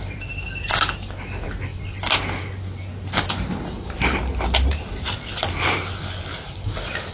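Scattered light taps, clicks and scuffs of a slingshot and its rubber band and pouch moving and knocking on a concrete floor as a kitten paws at it, with one sharp click about one and a half seconds in.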